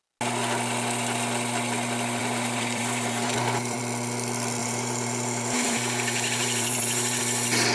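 Drill press starts about half a second in and runs with a steady motor hum, its bit cutting into a thin metal disc, the cutting noise shifting a few times as the bit feeds through.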